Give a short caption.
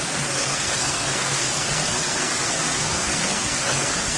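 Small garden waterfall: water spilling down a series of stone ledges into a naturalized rock hot-tub pool, a steady, even hissing rush and splash with no breaks.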